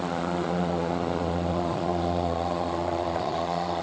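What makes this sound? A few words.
diesel railcar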